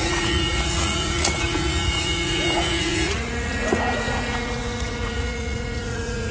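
Steady electric buzz with many overtones, jumping to a higher pitch a little over halfway through, with a few faint knocks.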